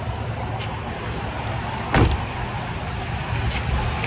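A single sharp knock about two seconds in, over a steady low background rumble.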